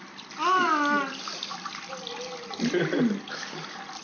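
Tap water running and splashing into a bathroom sink as hands wash in it. A child's high, wavering voice comes in loudly about a second in, with shorter voice sounds near three seconds.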